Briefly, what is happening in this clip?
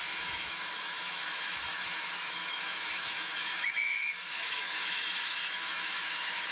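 Saddle-tank steam locomotive letting off steam.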